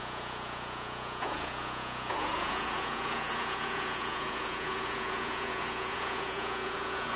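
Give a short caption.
BCS walk-behind tractor's gas engine running steadily while driving a Zanon 40-inch finish mower through grass on a slope.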